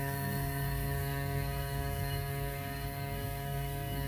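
No-Name mini airbrush compressor running steadily on its high setting, a constant electric-motor hum without noticeable pulsing, with a steady hiss of air through the airbrush as it sprays.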